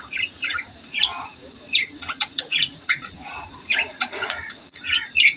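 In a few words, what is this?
budgerigar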